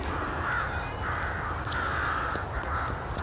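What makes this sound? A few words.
bird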